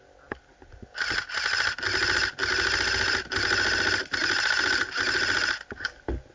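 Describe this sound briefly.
Gas blowback airsoft rifle firing on full auto.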